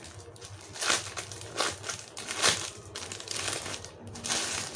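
Clear plastic packaging bag crinkling and crackling as it is handled by hand, in several sharp bursts over a steady rustle.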